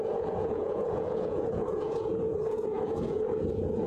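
Glasgow Subway train running through the tunnel, heard from inside the carriage: a loud, steady rumble with a constant droning tone above it.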